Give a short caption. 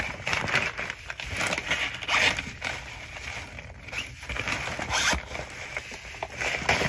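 Rustling and crinkling of plastic-wrapped medical supplies and a fabric bag being handled and packed, with scattered light clicks and knocks.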